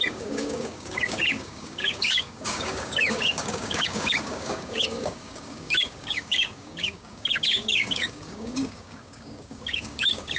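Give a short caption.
Budgerigars chattering and warbling in a dense, continuous run of short chirps and clicks, the chatter of budgie mating and breeding.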